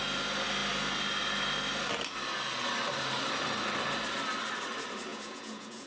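Bench grinder motor running with its stone wheel spinning free. About one and a half seconds in there is a sharp click, after which the hum slowly fades and drops a little in pitch, as the grinder winds down.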